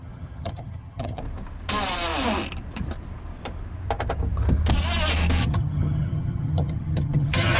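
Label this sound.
cordless drill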